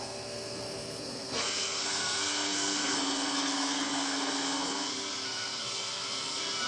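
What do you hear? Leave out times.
CNC lathe turning a metal part.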